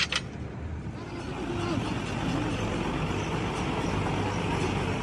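A motor vehicle's engine running, growing louder about a second in and then holding steady. Two sharp metal clinks come right at the start.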